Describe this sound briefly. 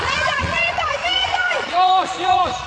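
A handball bouncing and thudding on a wooden sports-hall floor during a children's match.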